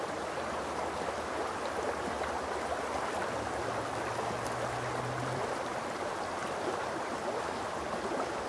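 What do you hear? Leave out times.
Shallow stream running steadily over stones and gravel, an even rushing and rippling of water.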